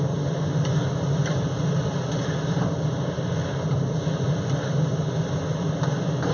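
Shredded potatoes sizzling in a wok over a high gas flame, with a steady drone and a few light scrapes of tongs. Near the end, a quick run of about five sharp metal clangs as a wok spatula is banged on the wok.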